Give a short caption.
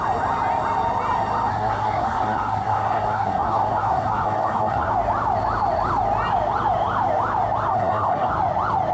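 Emergency-vehicle siren responding to a building fire: it first holds a steady high note.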